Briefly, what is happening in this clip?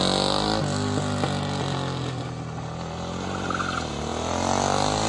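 Race motorcycle engine circling at lean.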